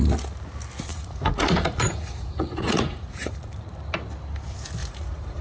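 A door being unlocked and opened: keys and lock rattling, with a few loud clunks and scrapes about one and a half and two and a half seconds in.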